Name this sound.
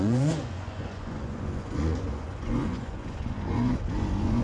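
dirt bike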